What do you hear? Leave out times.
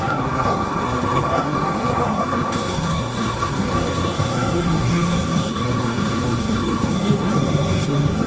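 Industrial horizontal band saws running in a shop: a steady mechanical hum with a high, even whine.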